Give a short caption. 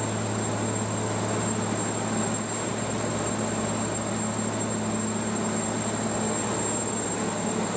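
Diesel engine of a Duomatic 08-32 track tamping machine running steadily with a low, even hum.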